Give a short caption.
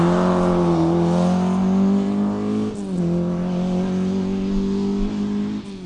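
Racing car engine under hard acceleration, its note falling and climbing as the revs change through the gears.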